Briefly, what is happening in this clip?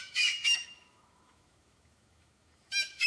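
Whistling heron calling.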